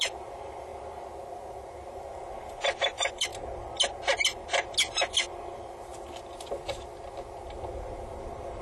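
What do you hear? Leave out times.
Peregrine falcon calling.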